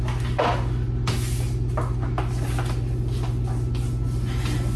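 Cardboard boxes being handled and lifted off a stack: one sharp knock about half a second in, then lighter scraping and rustling strokes, over a steady low hum.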